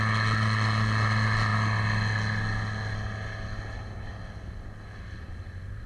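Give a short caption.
NG-6 ultralight airplane's piston engine and propeller at high power, running away down the runway on the takeoff roll.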